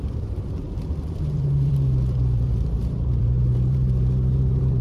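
Car engine and road noise heard from inside the cabin while driving. The engine hum is quieter for about the first second, comes back about one and a half seconds in, eases slightly lower in pitch and then holds steady.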